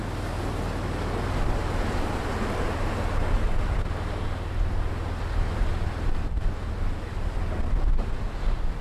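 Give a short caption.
A large party fishing boat's engines droning steadily as it runs close past, over the rush of its wake.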